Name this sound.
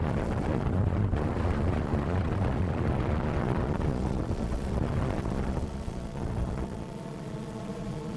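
drone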